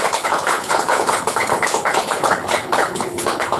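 Audience clapping, a steady patter of many hands that fades away near the end.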